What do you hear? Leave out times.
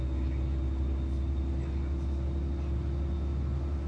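LiAZ-5292 city bus running, heard from inside the passenger cabin: a steady low engine and drivetrain rumble with road noise. The engine note slides slowly lower.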